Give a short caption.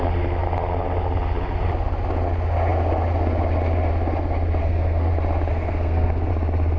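Helicopter's rotor and turbine engines running.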